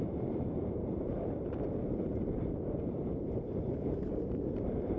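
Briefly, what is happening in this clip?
Wind rushing over the microphone of an action camera on a moving mountain bike, mixed with the tyres rumbling over the gravel trail and small clicks and rattles from the bike.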